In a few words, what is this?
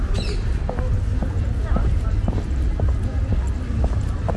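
footsteps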